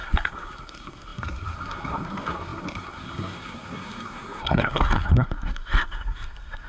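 Muffled underwater sound with a steady hum. From about four and a half seconds in, loud irregular splashing and sloshing of water against the camera housing as it rides at the surface.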